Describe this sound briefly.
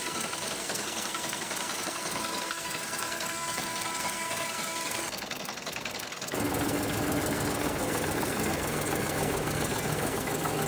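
Small electric motor of a miniature DIY tractor's tipping trolley running steadily as it raises the bed and dumps its load of soil.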